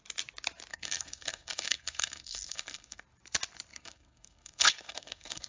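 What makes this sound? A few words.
card pack wrapper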